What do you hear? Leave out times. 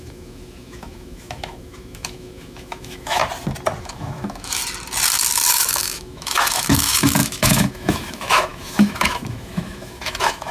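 Handling noise around an airsoft rifle on a wooden table.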